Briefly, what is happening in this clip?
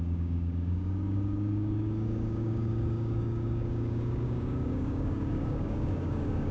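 Kitfox light aircraft's engine and propeller running at low power.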